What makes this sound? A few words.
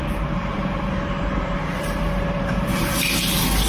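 water tap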